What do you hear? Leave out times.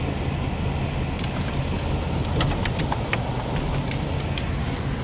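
Chevrolet Blazer's engine running steadily under light load while plowing, heard from inside the cab.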